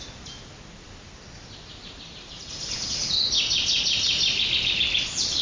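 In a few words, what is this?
songbird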